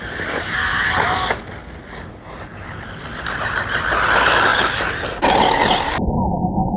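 Losi Mini-T 2.0 Brushless RC truck driving over dirt and grass: brushless motor and tyre noise rising and falling with throttle, with a sharp knock just over half a second in.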